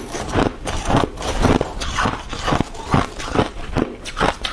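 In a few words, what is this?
ice chewing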